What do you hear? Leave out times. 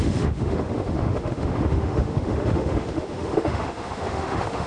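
Passenger train running on the rails, heard from the side of the carriage with wind buffeting the microphone.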